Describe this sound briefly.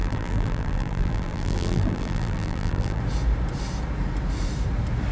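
Car driving on the road, heard from inside the cabin.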